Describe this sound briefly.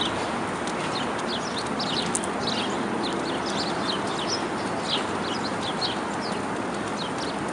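Small songbirds chirping, many short high calls repeating irregularly throughout, over a steady rushing background noise.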